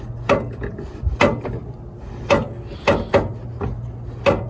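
1958 Chevy door window being rolled down, its window regulator and glass giving a string of sharp clicks and clunks at uneven intervals as the glass travels down the door.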